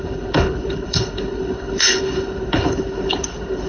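Red aluminum rifle bipod being handled: five short, sharp clicks and taps as its legs are folded together and the mechanism is worked. The loudest click comes about two seconds in.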